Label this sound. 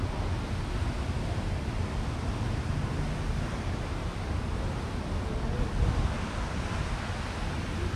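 fountain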